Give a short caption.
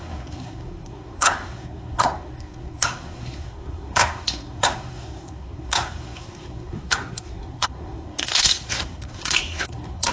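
Slime being poked and pressed by fingers, making irregular sharp, sticky pops and crackles from air pockets.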